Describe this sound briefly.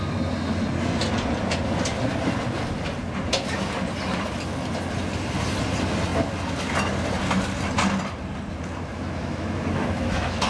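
Cat hydraulic excavator engine running steadily while demolition debris clatters and knocks as the machine works it, with repeated sharp impacts.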